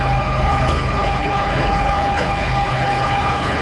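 Steady machinery drone with a constant high-pitched whine over it, inside a large transport aircraft's cargo hold.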